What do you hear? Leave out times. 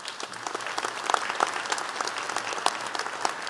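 Audience applauding.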